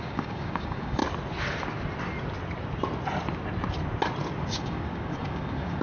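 Sharp pops of a tennis ball striking a racket or the hard court: two loud ones about three seconds apart, with fainter ones between and near the end, over steady outdoor background noise.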